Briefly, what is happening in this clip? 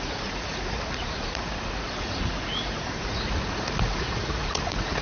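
Irregular sharp pops and crackles from a wood fire and the hot coals that beef patties are cooking on, over a steady background hiss of a nearby river.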